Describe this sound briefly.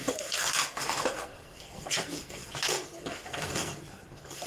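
Plastic food packaging crinkling and rustling in the hands, with irregular clicks and knocks as frozen octopus and meat are handled and laid into plastic basins of water.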